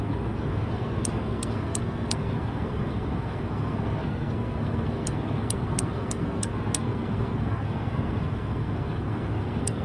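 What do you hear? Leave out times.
Male Platypedia putnami cicada wing-clicking, its mating call.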